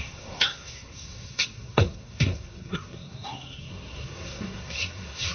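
Steel ladle knocking and scraping against a wok while fried rice is served out: a string of sharp metal clinks, irregular and roughly a second apart, over a low steady background rumble.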